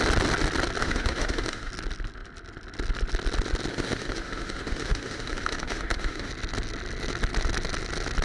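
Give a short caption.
Go-kart engine running at speed through a lap, heard onboard from the driver's seat.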